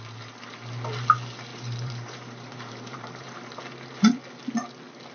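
Eggs sizzling as they fry in a hot wok with bacon, while a silicone spatula beats and scrambles them against the pan. A few short knocks near the end.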